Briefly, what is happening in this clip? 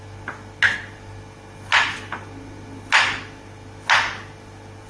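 Kitchen knife slicing through a block of tempe and striking a wooden cutting board.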